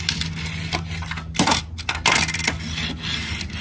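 Small diecast toy cars being set down and pushed by hand on a hard surface: a few sharp metallic clicks and clacks, the loudest about one and a half seconds in and just after two seconds, over a faint steady hum.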